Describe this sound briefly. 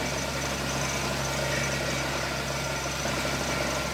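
Borewell drilling rig's engine running steadily at a constant pitch, with water gushing out of the borehole. The rig has struck a heavy water flow, about 4 inches.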